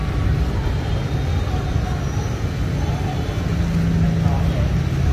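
Steady low rumble of city street traffic, with a low vehicle hum that swells briefly a little past the middle.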